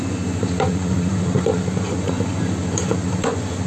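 A steady low hum of several fixed tones, with four or five sharp knocks and clicks scattered over it.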